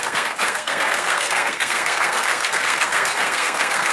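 A crowd of audience members clapping along to a traditional Bulgarian clapping pattern, many hands at once, the claps ragged because people have fallen into their own rhythms.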